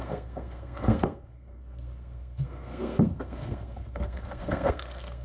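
Cardboard Priority Mail shipping box being picked up and handled on a table: a few dull knocks and scrapes, the loudest a quick pair about half a second in.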